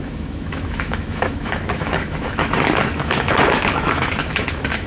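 Packaging being handled and crinkled by hand, a run of small clicks and rustles that is busiest about halfway through.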